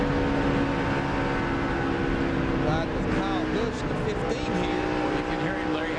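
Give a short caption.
Onboard sound of a NASCAR Craftsman Truck Series race truck's V8 engine running steadily at high revs at racing speed.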